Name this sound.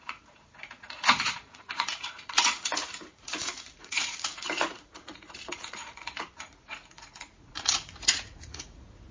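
chain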